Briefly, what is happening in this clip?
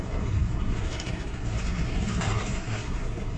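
Irisbus Cristalis ETB 18 trolleybus's electric traction drive whining over low road rumble.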